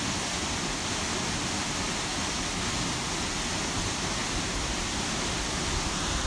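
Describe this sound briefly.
Steady rushing noise of a waterfall.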